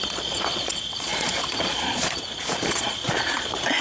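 Footsteps crunching and snapping through dry grass and brush at an irregular pace, with a steady high insect trill going on behind them.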